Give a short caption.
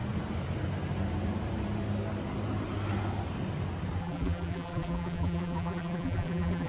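City street traffic.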